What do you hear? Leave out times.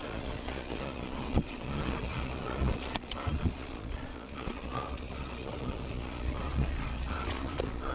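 Mountain bike riding fast down a dirt singletrack: wind buffeting the action-camera microphone over the rumble of the tyres on dirt and the bike rattling over bumps.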